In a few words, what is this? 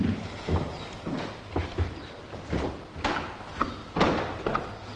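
thuds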